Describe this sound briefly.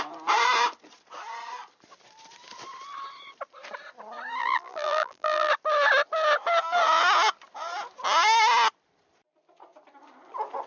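Chickens clucking: a long run of repeated calls with short breaks.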